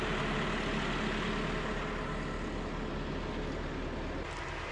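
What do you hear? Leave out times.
Case Vestrum forestry tractor's diesel engine running steadily under load while it pulls a log-laden forwarding trailer.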